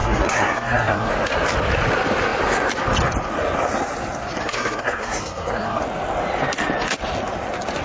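Skateboard wheels rolling, a steady rolling noise with repeated sharp clacks of the board.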